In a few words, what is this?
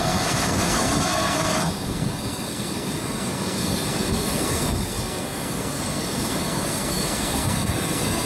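steam locomotive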